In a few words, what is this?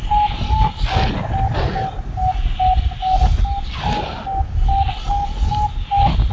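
variometer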